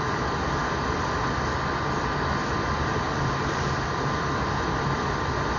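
Steady background noise: an even hiss with a faint steady high hum, and no distinct events.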